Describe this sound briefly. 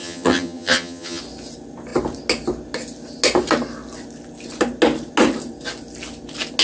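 A wooden spatula knocks and scrapes against a ceramic-coated frying pan as ground beef and onion are broken up and stirred, making irregular single knocks.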